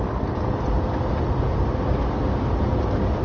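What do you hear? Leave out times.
Steady engine and road rumble of a moving vehicle heard from inside the cabin, deep and even, with a faint steady hum running through it.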